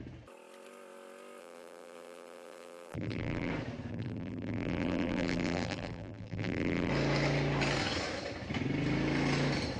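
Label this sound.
ATV engine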